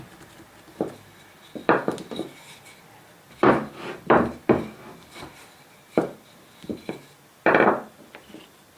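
Wooden rolling pin knocking and rolling against a silicone baking mat as it flattens the end of a rope of bagel dough: a series of separate knocks, the loudest a little under halfway in, with a longer rolling stroke near the end.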